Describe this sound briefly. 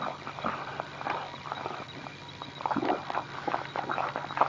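A mother dog licking a newborn puppy to stimulate it, a quick irregular run of short licking strokes with a few sharper clicks among them.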